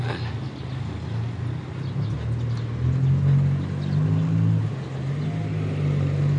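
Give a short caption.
Street traffic.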